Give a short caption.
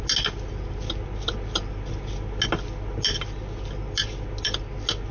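A metal spoon clinking against a glass dish as cubed potatoes are stirred through with chili sauce.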